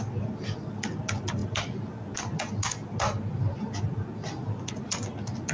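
Typing on a computer keyboard: about fifteen irregular keystroke clicks, the loudest a little past halfway, over a low hum.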